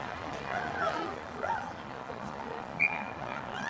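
A dog yipping and whining in short, high calls, the loudest about three seconds in, over a murmur of spectator chatter.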